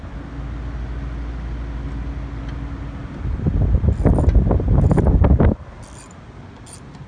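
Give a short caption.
Metal rattling and clanking from a couch's fold-out bed frame being worked on by hand.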